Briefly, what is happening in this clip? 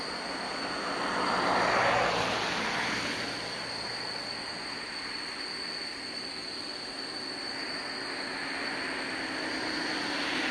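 Jet engines of a distant Embraer 175 airliner on landing approach and rollout, a steady rushing noise over a constant high-pitched whine.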